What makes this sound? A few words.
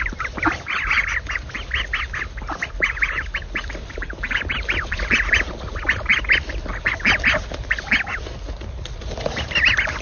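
duck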